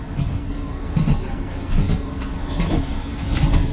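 Onboard running noise of a ScotRail Class 158 diesel multiple unit under way: a steady low rumble from the wheels, running gear and diesel engine, with a few light clicks.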